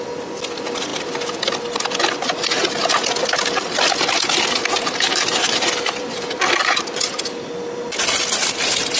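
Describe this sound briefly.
Thin plastic lid of a takeaway soup bowl being handled and pried off.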